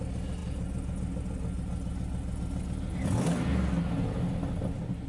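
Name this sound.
truck engine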